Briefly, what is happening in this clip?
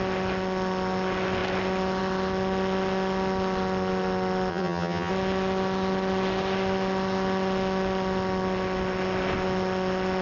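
Model airplane's motor and propeller running with a steady whine heard from on board, holding pitch.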